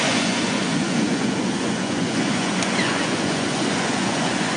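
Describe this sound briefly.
Storm-swell surf breaking on the beach: a steady rush of crashing and washing waves that swells and eases as sets come through. A few faint, short bird calls rise above it now and then.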